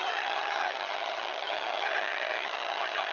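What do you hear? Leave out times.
Stadium crowd noise: many voices blended into a steady din, with no announcer speaking.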